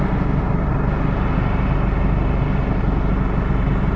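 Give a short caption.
Valtra T174E tractor's six-cylinder diesel engine running steadily under load while towing a trailed field sprayer across a field.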